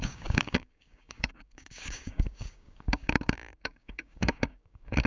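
Irregular clicks, knocks and rustles of handling right at a bike-mounted camera, as a baby's hand and sweatshirt brush and bump against it.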